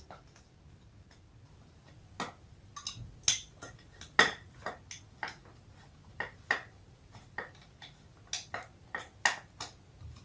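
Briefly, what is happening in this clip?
Irregular light metallic clicks and taps from hands fitting and fastening M5 bolts into the aluminium frame of a Creality Ender 3 Pro 3D printer during assembly.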